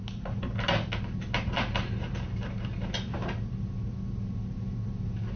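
Small clicks and knocks of assembly hardware being handled: screws, an Allen wrench and a caster wheel bracket tapping against the robot's base platform. The sharpest knock comes about half a second in, with a few more near the end, over a steady low hum.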